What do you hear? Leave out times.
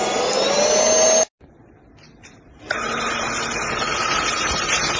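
Cordless stick vacuum's motor spinning up to a steady high whine over the rush of suction.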